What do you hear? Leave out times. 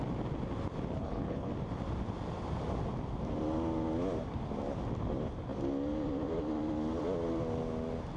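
Dirt bike engine revving up and down as the rider works the throttle and changes gear at speed on trail.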